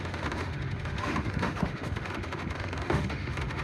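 Small four-stroke outboard motor idling steadily, with a sharp click about three seconds in.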